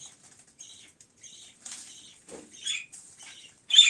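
Budgerigars in a cage making short, high chirps about every half second, with a louder, sharper call about four seconds in.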